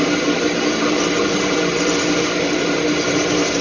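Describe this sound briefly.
Linear ball bearings sliding back and forth along a polished steel guide rod, a scratchy rubbing sound that comes in short stretches, as each bearing is checked for smooth running.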